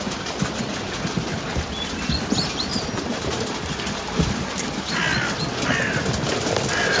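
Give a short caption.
Zwartbles sheep and lambs jostling and eating at a feed trough: a steady run of small knocks, shuffles and rustles from hooves, wool and the trough, with small birds chirping in the background.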